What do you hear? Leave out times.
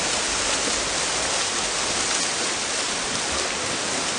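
Steady wash of splashing water from water polo play in the pool.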